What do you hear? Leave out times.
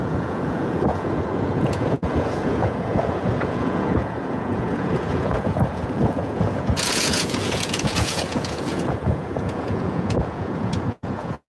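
Road and engine rumble of a car driving, heard from inside the cabin, with wind buffeting the phone microphone.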